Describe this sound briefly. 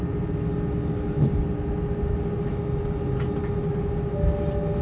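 Airbus A320 cabin noise while taxiing: a steady rumble with a steady hum from the engines at idle and the air system.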